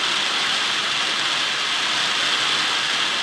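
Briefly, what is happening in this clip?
A steady, even hiss with no other sounds: no voices, whistles or ball bounces are heard.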